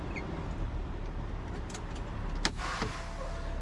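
Semi truck's diesel engine idling, heard inside the cab. A little over two and a half seconds in there is a sharp click followed by a short hiss of air.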